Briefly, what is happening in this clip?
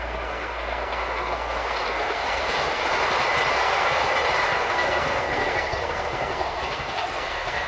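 A two-car regional train passing at speed.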